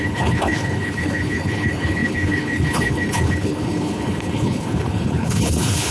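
Z 50000 Francilien electric train at the platform, closing its doors. A steady high warning tone sounds, then stops a little before three and a half seconds in. There are knocks as the doors shut and lock, a low steady hum, and a short hiss near the end as the train starts to pull away.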